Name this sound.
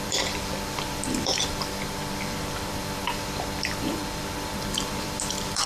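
fork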